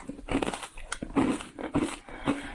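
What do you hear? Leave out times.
Ice coated in matcha tea powder being bitten and chewed close up: a continuous run of sharp crunches and cracks, with a few denser, louder bursts of crunching.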